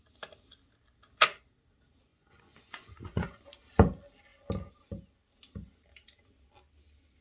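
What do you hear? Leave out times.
Light knocks and scrapes as a wooden clock disc is handled and rubbed by hand.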